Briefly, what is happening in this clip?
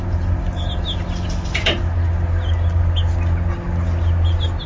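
Flock of backyard hens and a rooster foraging and clucking softly.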